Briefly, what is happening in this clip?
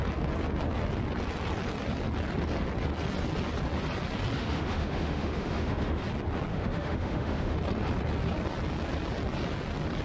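Wind rushing over the microphone over the steady drone of a Yamaha NMAX scooter's single-cylinder engine, which is fitted with an RS8 CVT set and running at a constant road speed.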